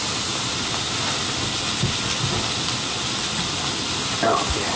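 Mahi-mahi fillet sizzling on an indoor electric grill, a steady hiss. A knife taps faintly on a cutting board about two seconds in and again near the end as bread is sliced.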